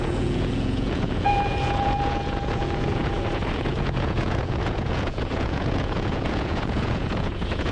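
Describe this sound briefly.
A motorcycle on the move at road speed: the engine runs steadily under heavy wind rush on the microphone.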